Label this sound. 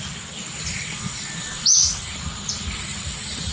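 bird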